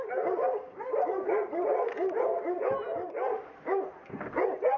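A pack of hounds baying and yelping together: many overlapping calls with no let-up.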